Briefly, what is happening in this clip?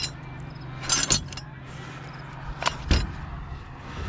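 Metal hand tools clinking in a carried tool bag and steps on a steel catwalk: a few sharp metallic clinks over a steady low hum.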